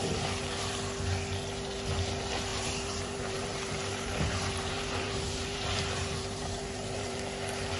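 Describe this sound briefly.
Spaghetti and tomato-meat sauce sizzling in a nonstick pot over a gas flame while being stirred and tossed with a silicone spatula, with small irregular scraping and stirring sounds. A steady low hum runs underneath.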